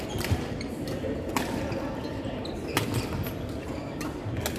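Badminton rally: four or five sharp cracks of rackets striking a shuttlecock, irregularly spaced about one to one and a half seconds apart, over the steady din of a busy sports hall, with a few brief shoe squeaks on the wooden court.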